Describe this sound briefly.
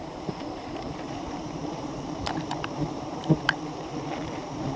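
Wild honeybees buzzing in a swarm around their exposed comb, a steady low hum.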